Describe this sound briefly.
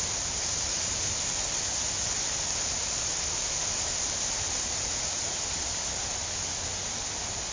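Ring of fountain jets spraying into a large stone pool.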